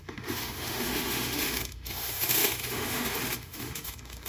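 Cardboard shoebox being handled and its lid lifted off, cardboard scraping and rubbing with some rustling.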